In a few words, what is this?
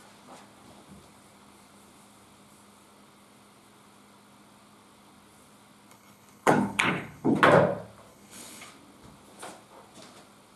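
pool balls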